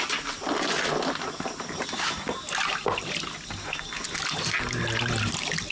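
Water splashing and sloshing as food is washed by hand in water, with several sharp knocks in between.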